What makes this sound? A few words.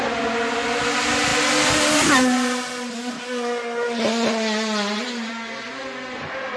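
race car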